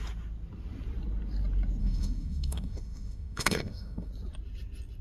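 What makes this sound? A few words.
dog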